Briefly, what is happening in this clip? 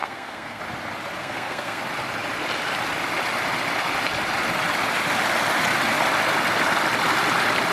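Small stream rushing and splashing through its narrow, stony bed.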